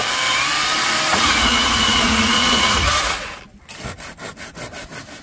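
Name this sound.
hand saw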